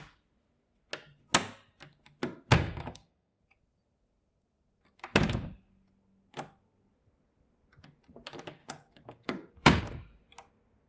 Open & Close Lock
close, Open, closing, opening, lock, door